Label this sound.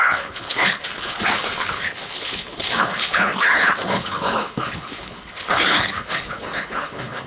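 dog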